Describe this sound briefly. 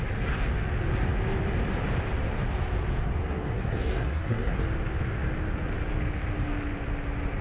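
MS Energy X10 electric scooter riding over asphalt: heavy wind and road rumble on the microphone.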